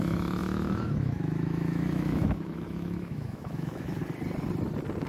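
Motorcycle engine running with a steady hum. A single knock comes about two and a half seconds in, after which the engine tone gives way to rougher road and wind noise.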